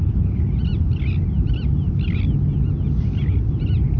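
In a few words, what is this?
bird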